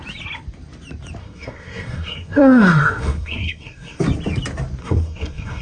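Young white meat chickens peeping and chirping in short, high calls. About two and a half seconds in comes one louder call that falls in pitch.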